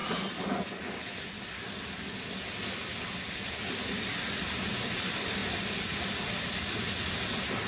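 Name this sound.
gas torch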